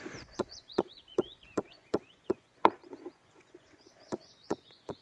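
A round stone grinder knocking on a granite grinding slab as garlic and grated coconut are crushed for a masala paste: a run of seven sharp knocks at about three a second, a pause, then four more. Birds chirp in the background.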